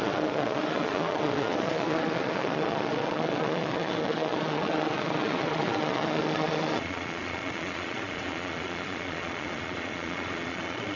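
Steady helicopter engine and rotor noise. About seven seconds in it changes abruptly to a thinner, hissier mix with a high whine.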